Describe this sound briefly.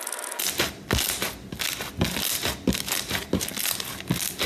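Thick bingsu slime full of small plastic beads and foam beads being squeezed and kneaded by hand, giving irregular crunchy crackles and pops in quick clusters.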